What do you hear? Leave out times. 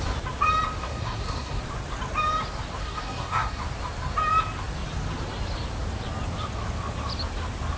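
Chickens clucking faintly.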